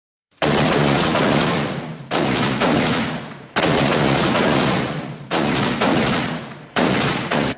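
Five loud blasts, about a second and a half apart, each dying away over a second or so; the last one cuts off suddenly.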